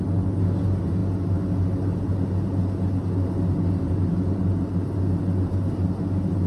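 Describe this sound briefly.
Swearingen Metroliner's Garrett TPE331 turboprop engines running at taxi power, heard inside the cabin.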